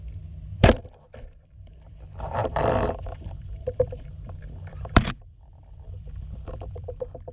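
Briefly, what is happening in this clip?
Underwater sound from a camera on a spearfishing speargun.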